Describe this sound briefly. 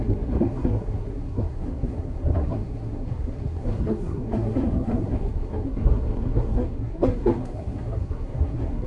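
JR East 205 series (600 subseries) electric multiple unit, heard from inside the car.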